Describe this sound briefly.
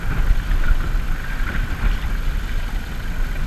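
Small outboard motor idling on a rigid inflatable boat: a steady low rumble with a faint, even whine above it, and wind on the microphone.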